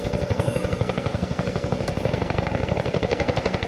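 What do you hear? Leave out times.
Low-flying helicopters' rotors chopping.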